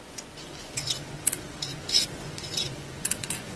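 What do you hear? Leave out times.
Metal spoon scraping and tapping in an electric solder pot while skimming slag off molten pewter: irregular short scrapes and clicks.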